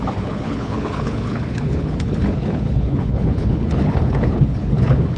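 Kei van driving slowly along a rough gravel campsite road: steady engine and tyre noise with scattered small crackles of gravel under the tyres.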